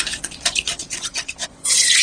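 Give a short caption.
Wire whisk beating a thin milk, egg-yolk and cornstarch batter in a glass bowl.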